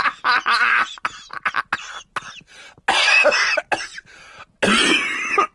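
Short bursts of wordless human vocal sounds, loud and broken by brief gaps, with bending pitch like a voice.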